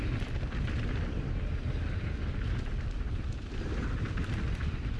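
Mountain bike rolling fast down a dirt trail, heard through an on-bike camera microphone: a loud, steady rumble of wind buffeting and tyre noise, with a few light clicks and rattles from the bike.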